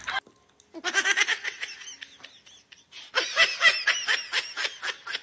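A person laughing in rapid short pulses: a brief burst about a second in, then a longer stretch of laughter from about three and a half seconds on.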